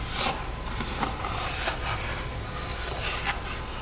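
Kydex holster and its belt clip handled in the hands: several brief plastic scrapes and light clicks.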